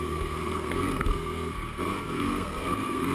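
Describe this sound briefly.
Honda TRX450R quad's single-cylinder four-stroke engine running hard under race load, its pitch rising and falling with the throttle, heard close up from a mount on the quad. A few sharp knocks and some rattling come from the machine over rough ground.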